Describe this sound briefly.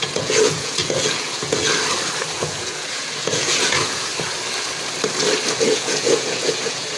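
Chicken karahi sizzling in a metal pot, stirred with a metal spatula that scrapes and clicks against the pot in frequent, irregular strokes over a steady frying hiss.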